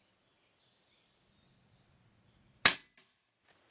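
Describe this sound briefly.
A single shot from a Daystate Red Wolf .177 HP PCP air rifle.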